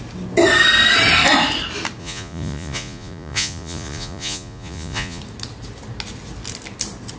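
Plastic packaging of a nasal antigen self-test kit being handled. A loud crinkling burst lasts about a second near the start, followed by scattered light clicks and taps of small plastic parts on the table.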